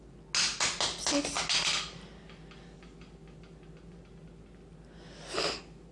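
A small plastic toy dropped onto a ceramic tile floor: a sharp clack about half a second in, then a quick run of smaller clatters as it bounces, dying away within about a second and a half. A short soft swish near the end.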